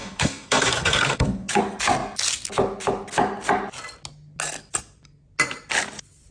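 Chef's knife chopping onion on a wooden chopping board: a quick, uneven series of sharp knocks, thinning out to a few separate knocks near the end.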